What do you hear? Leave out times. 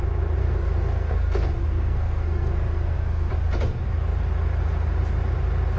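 Leopard 45 catamaran's diesel engines running steadily in forward gear, a constant low drone, with a few sharp clicks.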